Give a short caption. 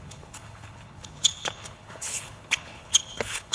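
Tennis shoes squeaking and scuffing on a hard court during quick footwork: split steps and shuffling recovery steps.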